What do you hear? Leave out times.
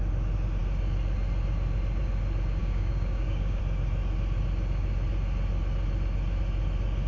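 Old John Deere excavator's diesel engine running steadily, heard from inside the cab while the bucket is being curled.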